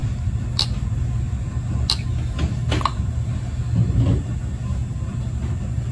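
Steady low hum of workshop background, with three sharp small clicks in the first half as gasket sealer is applied by hand to the engine's crankcase.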